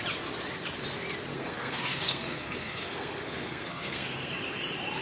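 Forest ambience: short high bird chirps several times over a steady high-pitched insect drone.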